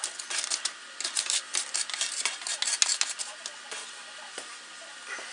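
Wooden spatula scraping and turning roasted potato pieces on a metal sheet pan: faint, quick scrapes and light clicks, busy for about four seconds and then thinning out.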